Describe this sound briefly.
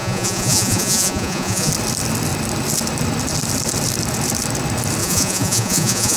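Fingers rustling and crinkling through a bouquet of fresh roses and carnations held close to the microphone: soft, irregular crackling with a couple of short pauses, over a steady low hum.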